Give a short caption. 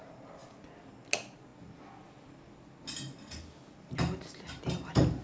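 Scattered clicks, knocks and thuds of a Luvlap baby bed rail guard's frame being handled and fitted against a bed.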